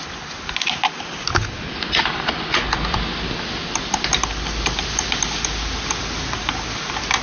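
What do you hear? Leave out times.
Fingers winding a rear brake caliper mounting bolt out of a Honda VFR800 caliper by hand: a run of small, irregular clicks and taps of skin and metal close to the microphone.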